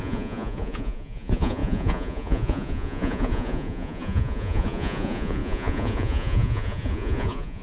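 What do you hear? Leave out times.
Mountain bike ridden fast down a dusty dirt trail: wind rumbling on the camera microphone over tyre noise, with scattered clicks and knocks from the bike.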